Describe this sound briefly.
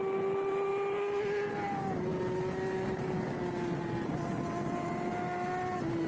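Yamaha R6 600cc inline-four race bike engine running at high revs.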